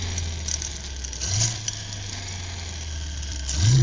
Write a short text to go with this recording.
20.02.2009 17:00 mechanisches spielzeug, handbetrieben, fliehkraft-effekt / mechanical toy, hand-driven, centrifugal force effect